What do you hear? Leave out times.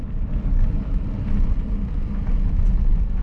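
Wind rushing over the microphone of a camera on a mountain bike riding along a field track, with the tyres rumbling and short rattles and clicks from the bike.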